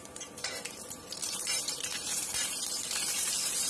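Dried red chillies, ginger and cumin seeds sizzling in hot coconut oil in an iron kadai: the tempering stage of the curry masala. A metal spatula knocks and scrapes against the pan while it stirs. The sizzle grows louder from about a second in.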